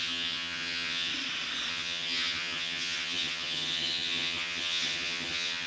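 Budgerigars chattering: a steady, dense twitter of many small chirps.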